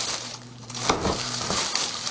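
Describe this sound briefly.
Plastic packaging bags crinkling and rustling as drum-rack hardware wrapped in red plastic is lifted out of a cardboard shipping box, with a few light knocks.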